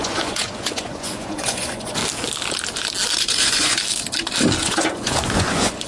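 Dense crunching and crackling, close to the microphone, louder in the middle.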